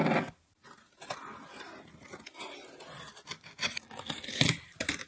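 A loud rushing noise that cuts off abruptly under half a second in, then a craft knife slicing through clear packing tape on a cardboard box, with scraping and crackling, and the cardboard flaps folding open near the end.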